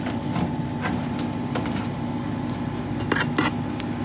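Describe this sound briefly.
Light clicks and knocks of a baking tray being set on a metal oven rack and handled, over a steady hum.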